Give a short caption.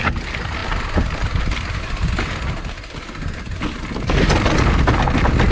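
Mountain bike riding downhill over dirt singletrack and rock slabs: a continuous rumble of tyres and wind on the handlebar-mounted camera, with frequent knocks and rattles from the bike over bumps.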